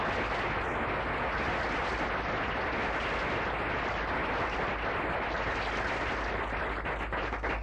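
Audience applauding steadily, thinning to a few separate claps near the end.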